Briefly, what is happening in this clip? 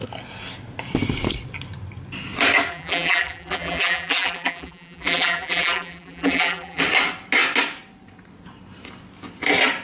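Kitchen knife chopping jalapeño slices on a cutting board.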